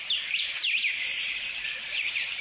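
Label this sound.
bird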